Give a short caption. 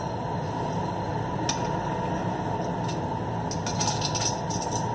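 Light metallic clicks and taps from a chrome kitchen mixer tap and its flexible supply hoses being handled and fitted together by hand.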